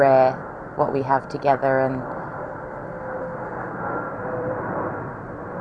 Ritournelle, London
to be continued